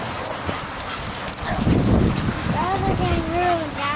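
A dog whining around a man greeting a pack of excited dogs: a short rough sound about halfway through, then one drawn-out wavering whine near the end.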